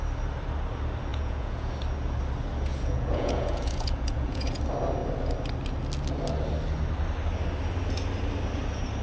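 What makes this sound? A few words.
chain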